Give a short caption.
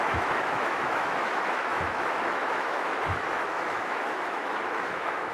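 Audience applauding.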